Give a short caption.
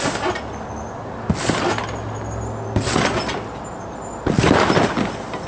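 Trampoline bed and springs sounding with each bounce.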